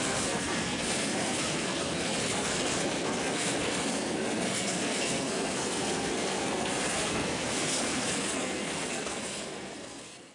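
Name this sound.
freight train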